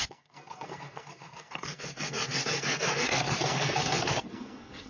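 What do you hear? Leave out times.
A rotary drum vegetable grater shredding vegetables.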